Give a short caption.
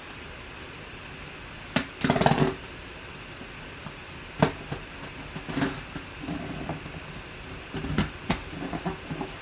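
A cardboard box is handled on a tabletop: scattered knocks and clicks as it is moved and set down.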